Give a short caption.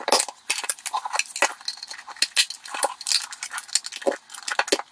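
Plastic trim tools, a thin metal blade and a plastic card prying at the seam of a VW Golf Mk6 auto-dimming mirror's plastic housing: many irregular clicks, scrapes and creaks of plastic as the housing is worked open.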